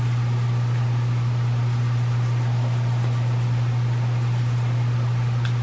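A steady low hum, with faint light rustling from an oily cleaning patch being wiped along a muzzleloader's metal barrel and action.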